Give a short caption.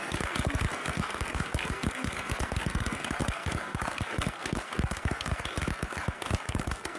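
Audience applauding, with one person's hands clapping loudly close by.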